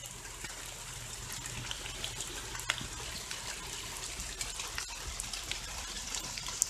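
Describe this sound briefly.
Light rain falling on leaves and a small pond: a steady hiss scattered with sharp drips.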